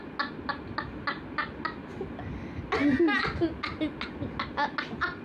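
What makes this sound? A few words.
laughter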